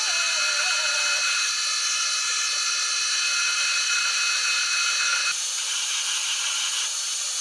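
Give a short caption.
Metal lathe running while a long twist drill bores into the spinning metal workpiece: a steady high machine whine and hiss.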